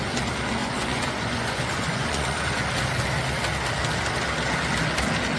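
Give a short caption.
OO gauge model diesel locomotive running past with a train of coaches: a steady low diesel engine sound from its sound fitting, with the wheels rolling over the track.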